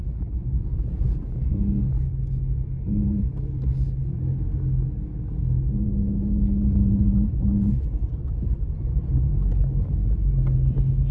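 A 4WD crawling down a steep track: a constant low rumble of the vehicle, with a low hum from the brakes that comes and goes several times. The driver takes the noise as a good sign that the brakes are working.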